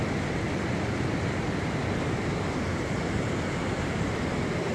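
The Rhine Falls: the steady, loud rush of a large waterfall's water falling and churning into the river below.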